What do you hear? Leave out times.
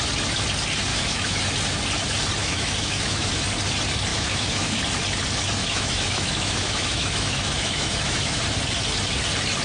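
Steady splashing and trickling of water at a garden koi pond, with a low steady hum underneath.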